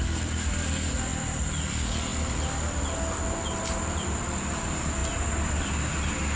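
A steady high-pitched insect drone over a low outdoor rumble. A few faint short chirps and light clicks come and go.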